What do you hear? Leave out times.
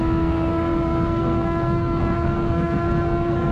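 Honda CBR1000RR-R SP Fireblade's inline-four engine under way.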